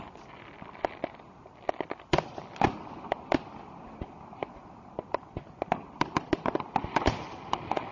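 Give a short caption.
Aerial fireworks shells bursting and crackling in a dense, continuous barrage.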